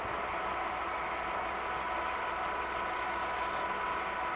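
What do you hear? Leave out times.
Milling machine running in low gear at about 300 RPM while a center drill cuts into a steel hammer-head blank.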